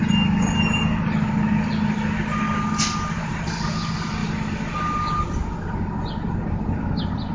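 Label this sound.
bus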